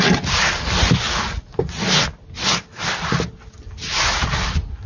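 Compost being scraped and brushed across the bottom of a plastic wheelbarrow onto a flat metal shovel, in about five separate strokes, the first the loudest.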